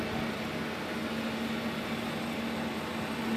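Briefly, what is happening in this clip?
Diesel engine of a forestry forwarder running with a steady drone.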